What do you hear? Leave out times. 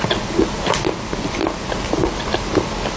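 Close-miked eating sounds: a woman chewing soft cream cake from a spoon.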